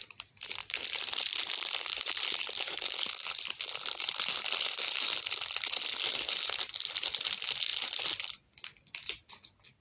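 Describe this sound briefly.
Clear plastic wrapping crinkling and tearing as a stress ball is unwrapped from its packaging.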